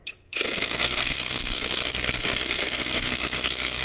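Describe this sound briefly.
Neiko 3/8-inch cordless impact wrench hammering on truck lug nuts torqued to 130 foot-pounds, driving them through a 3/8-to-1/2-inch socket adapter.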